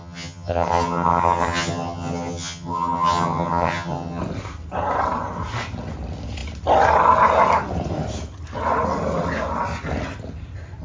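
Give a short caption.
American bully dogs growling in play while tugging a toy between them.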